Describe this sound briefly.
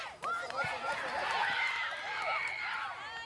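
Crowd of players and spectators shouting and chanting cheers in high voices throughout a softball at-bat.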